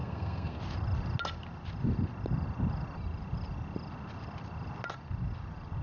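Softball bat hitting tossed softballs twice, two sharp cracks about three and a half seconds apart, over a steady low rumble.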